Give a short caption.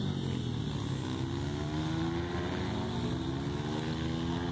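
Several dirt bike engines running and revving together, their pitch climbing again and again as they accelerate and change gear.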